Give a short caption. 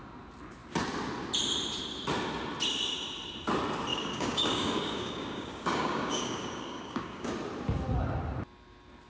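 Tennis balls being struck by racquets and bouncing on an indoor hard court during several rallies, each hit echoing in the hall, with short high squeaks between many of the hits.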